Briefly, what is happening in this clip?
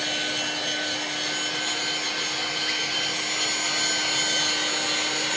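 Black+Decker Powerseries+ 16V MAX cordless vacuum, used handheld with a crevice nozzle, running steadily with a constant motor whine as it is swept over a mat to pick up spilled crumbs.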